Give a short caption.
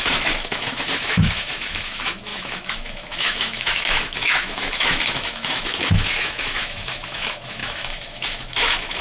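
Foil trading-card pack wrappers crinkling and crumpling as packs are opened and cards are handled and shuffled.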